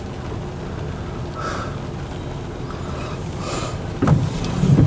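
Loaded coal hopper cars rolling past on the rails: a steady low rumble of wheels, with two louder low thumps about four and five seconds in.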